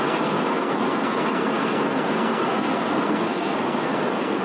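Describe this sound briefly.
Steady road and wind noise of a car driving at speed, heard inside the cabin.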